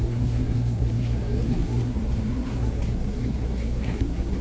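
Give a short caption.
A steady low machine hum that holds level without any change or rhythm.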